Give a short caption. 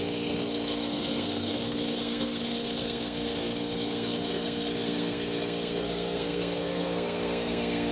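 Small 6.2 CFM air compressor running steadily while compressed air blows the water out of the irrigation line, hissing and spraying from a popped-up sprinkler head.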